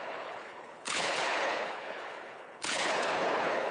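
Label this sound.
shotgun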